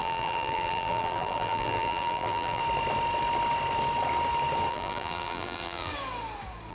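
Electric hand mixer running at a steady speed, its beaters whipping mascarpone and whipped topping in a glass bowl toward stiff peaks. Near the end the motor is switched off and winds down with a falling whine.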